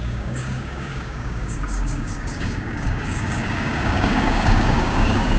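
A car approaching and driving past close by, its tyre and engine noise building steadily to a peak near the end.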